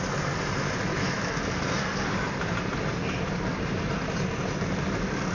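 Several Lambretta and Vespa scooter engines idling and running together, steady.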